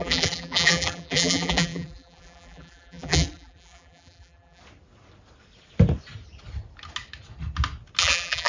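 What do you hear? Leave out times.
Irregular metal clicks and clanks from an aluminium pressure pot being opened: its wing-nut clamps loosened and swung aside and the metal lid lifted off. The sounds come in separate clusters with quiet gaps between them.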